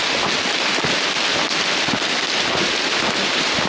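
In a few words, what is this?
footsteps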